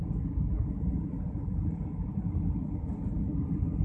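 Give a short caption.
Steady low rumble of a jet airliner's engines and airflow heard inside the passenger cabin on final approach, just before touchdown.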